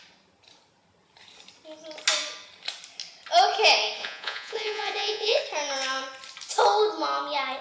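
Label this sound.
child voice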